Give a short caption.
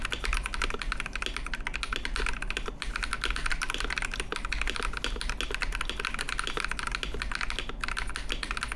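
Continuous fast typing on a KBD67 Lite keyboard with a polycarbonate plate, fitted with Akko CS Matcha Green tactile switches lubed with Krytox 205g0 and PBT keycaps. A dense run of keystrokes with a few brief pauses.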